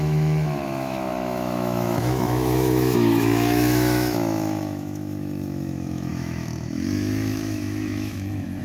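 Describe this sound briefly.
GY6 150cc single-cylinder four-stroke scooter engine powering a go-kart, driving around and revving, its pitch rising and falling with engine speed.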